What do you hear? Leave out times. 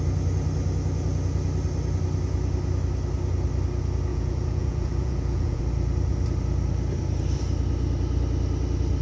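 Mercedes-Benz Citaro city bus engine running under way, a steady low hum.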